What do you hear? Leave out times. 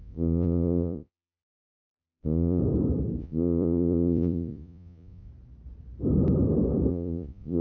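Lung sounds heard through a stethoscope on the back: repeated soft rushes of breath noise, in and out.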